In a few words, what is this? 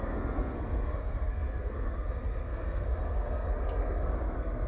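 jet engine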